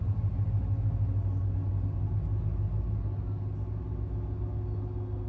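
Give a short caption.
Steady engine and road noise from inside a moving vehicle, mostly a low hum.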